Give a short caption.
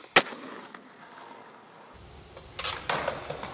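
Skateboard tricks.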